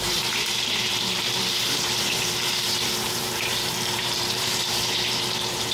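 Rabbit pieces frying in oil in a pan: a steady sizzling hiss with scattered small crackles, beginning a moment in, over a faint steady hum.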